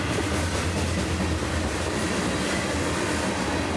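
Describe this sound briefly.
Freight train cars (covered hoppers and tank cars) rolling steadily past on the track, a continuous, loud rumble of wheels on rail.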